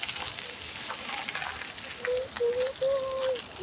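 Steady, crackly outdoor hiss with a few faint ticks. In the second half come several short, level hummed tones from a voice.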